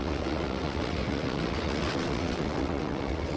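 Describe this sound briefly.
Freight cars rolling past on steel wheels: a steady, continuous sound of wheels running on the rails as boxcars and refrigerated cars go by.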